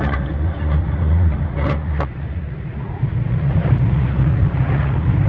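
Low, steady rumble of a fishing boat's engine mixed with wind buffeting the microphone, getting louder in the second half. Two short, sharp knocks come about one and a half seconds in.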